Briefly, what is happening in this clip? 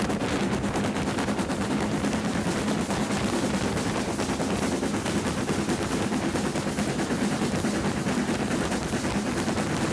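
LMS Black Five two-cylinder 4-6-0 steam locomotive running at speed, heard from a carriage close behind: a loud, steady, rapid chatter of exhaust beats and wheels on the rails, mixed with wind rushing over the microphone.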